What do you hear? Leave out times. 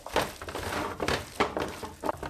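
Gloved hands mixing raw chicken wings in a yogurt and spice marinade in a metal baking tray.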